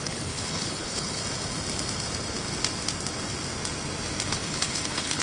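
Electric arc welding on steel: a steady, crackling sizzle from the arc, with spatter popping. It cuts off suddenly about a second before the end, leaving only background hum.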